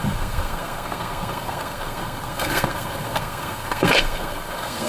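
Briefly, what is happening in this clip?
A few sharp knocks and clicks.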